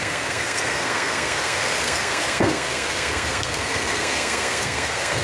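Heavy rain falling, a steady even hiss. A single sharp tap about halfway through.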